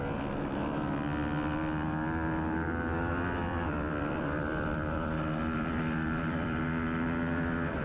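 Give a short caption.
Racing motorcycle engine on an ice-race track, heard on board and run hard at high revs.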